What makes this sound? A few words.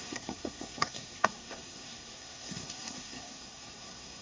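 handling noise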